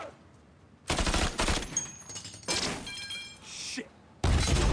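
Rapid bursts of gunfire: a burst about a second in, a shorter one near three seconds, then louder, continuous firing with heavy low end from about four and a half seconds.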